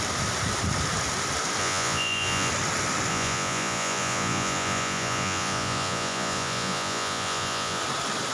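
Steady rush of heavy cloudburst rain and muddy floodwater running over the road, with a thin steady high tone under it and a short high beep about two and a half seconds in.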